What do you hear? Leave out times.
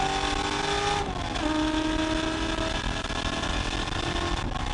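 A Ford F100's NASCAR-built V8 accelerates hard through a 2.5-inch dual exhaust with Black Widow Widow Maker 10 mufflers and a stainless X-pipe, heard from inside the cab.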